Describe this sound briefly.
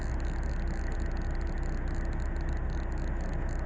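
Fishing boat's engine running with a steady low drone under a constant rushing noise.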